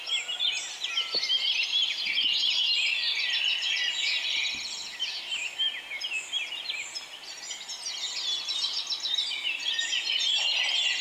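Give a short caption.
Many small birds chirping at once in a dense, continuous chorus.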